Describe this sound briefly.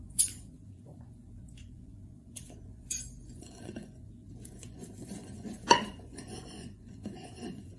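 Knife and fork cutting food on a plate: irregular metal clinks and short scrapes against the plate.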